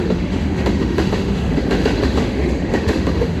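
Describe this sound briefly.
Freight train rolling past, with a steady rumble and the rapid, irregular clicking of steel wheels over rail joints.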